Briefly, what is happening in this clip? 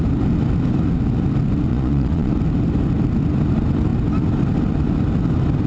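Steady, deep cabin noise of a Boeing 747-400 in flight after takeoff: engine and airflow noise heard inside the passenger cabin from a window seat over the wing.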